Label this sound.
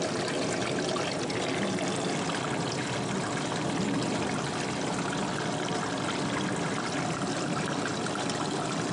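pouring detergent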